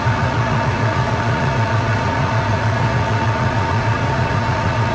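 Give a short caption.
Hot air rework station blowing steadily over a logic board chip to melt its solder for removal.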